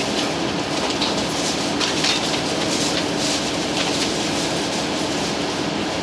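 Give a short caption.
KiHa 110 series diesel railcar running, heard from inside the passenger cabin: a steady engine drone with wheels rolling on the rails and scattered clicks.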